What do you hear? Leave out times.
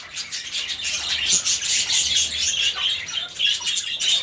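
Cockatiels chattering with rapid, high-pitched squawks and chirps, almost without pause.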